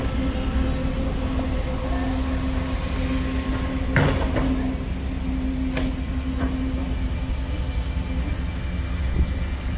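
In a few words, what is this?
excavator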